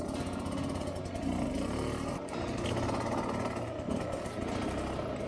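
Sherco 250 SE-R two-stroke single-cylinder enduro engine running at low revs on a trail ride, its pitch rising and falling with the throttle.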